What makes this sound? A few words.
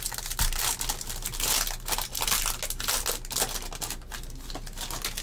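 foil wrapper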